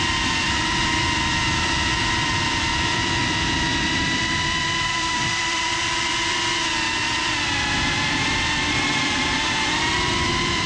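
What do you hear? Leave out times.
GEPRC Cinelog 35 FPV quadcopter's brushless motors and ducted propellers whining steadily in flight, heard from the GoPro mounted on the drone. The pitch dips and rises a little with throttle.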